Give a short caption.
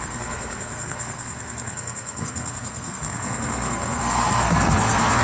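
Night insects, crickets, chirring steadily and high-pitched.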